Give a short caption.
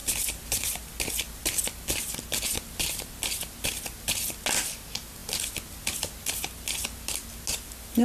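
Tarot cards being shuffled by hand: a run of quick, irregular soft snaps and flicks.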